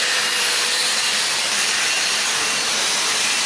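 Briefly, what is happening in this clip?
DeWalt angle grinder with a wire wheel brushing a steel weld coupon, running at a steady whine with the hiss of wire on metal. It is cleaning the downhill MIG root weld before the hot pass.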